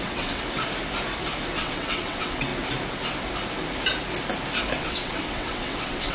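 Eating sounds at a dinner table: scattered light clicks of a metal fork against a plate, with chewing.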